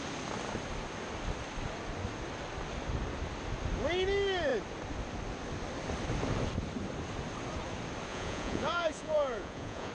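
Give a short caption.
Whitewater rapids rushing around an inflatable raft, with wind on the microphone.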